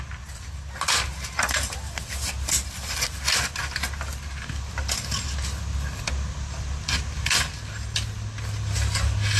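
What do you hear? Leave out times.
Irregular sharp knocks and clacks from hand building work, a couple of dozen spread over the stretch, over a low steady hum.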